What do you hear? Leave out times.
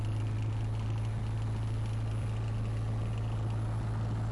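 Light aircraft's piston engine and propeller heard from inside the cabin while taxiing on grass.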